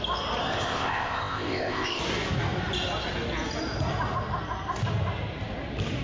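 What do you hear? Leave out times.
Badminton rackets striking shuttlecocks in scattered sharp hits, sneakers squeaking briefly on a hardwood gym floor, and players' voices, all echoing in a large hall.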